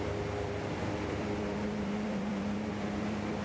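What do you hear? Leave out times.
Large wind-wave tank running at high wind: the wind fan's steady roar, with several low humming tones that shift a little in pitch, over the rush of wind-driven spray and waves.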